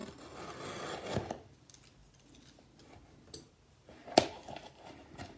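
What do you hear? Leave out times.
Small cardboard box being opened by hand.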